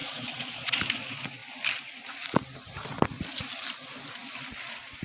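Hissing rustle of leafy brush and branches being pushed through, with several sharp twig snaps.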